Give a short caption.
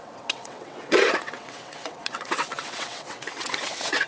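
Wood fire crackling and popping in a homemade ammo-can wood stove burning sticks.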